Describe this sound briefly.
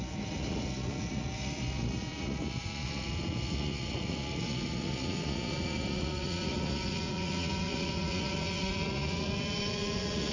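Gasoline two-stroke engine of a JR Ergo radio-controlled helicopter, fitted with a B&H Hanson exhaust, running as the rotor spools up on the ground.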